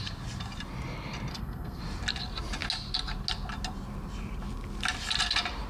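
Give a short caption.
Irregular light clicks and taps of plastic from handling a white plastic RF Elements horn antenna, fingers working at the small trapdoor covers on its side.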